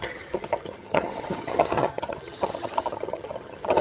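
Small irregular clicks, taps and rustles of thick insulated cable tails being handled and pushed into a consumer unit's main switch terminals, the cables knocking against the switch and enclosure.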